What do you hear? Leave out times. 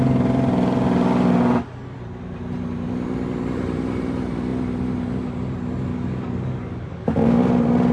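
Western Star truck's diesel engine running.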